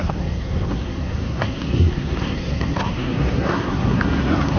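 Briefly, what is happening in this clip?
Light footsteps on a gravel footpath, a few irregular soft taps, over a steady low outdoor rumble.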